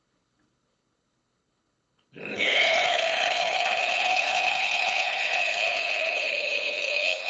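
A man's high extreme-metal scream shaped into a tunnel: one distorted held note that starts about two seconds in and lasts about five seconds. Near the end the tongue taps the soft palate.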